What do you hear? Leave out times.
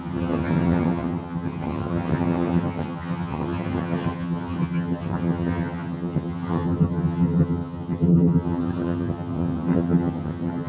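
Uneven wind buffeting the microphone aboard a small boat on the water, rising and falling in gusts, with faint distant voices.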